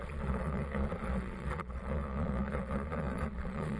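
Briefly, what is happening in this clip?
Whitewater rushing past a surfboard-mounted action camera, with wind on the microphone, loud and steady as the board rides a breaking wave.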